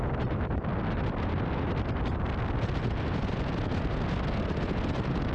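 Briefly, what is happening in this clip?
Wind rushing over the microphone of a motorcycle riding along a dirt road, over the steady running of a Royal Enfield Himalayan's single-cylinder engine and the tyres on the loose surface. Scattered small ticks of gravel come through.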